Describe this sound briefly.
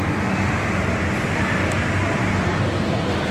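Steady low rumbling background noise with a faint hiss and no distinct events.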